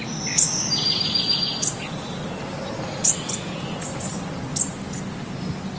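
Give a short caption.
Outdoor bird calls: many short, sharp, high chirps.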